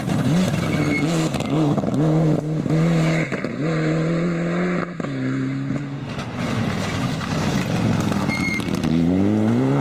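Rally car engines at full speed: the turbocharged four-cylinder of a Mitsubishi Lancer Evolution rising in pitch and dropping back again and again as it shifts up through the gears, then near the end another rally car's engine note rising as it approaches and holding high.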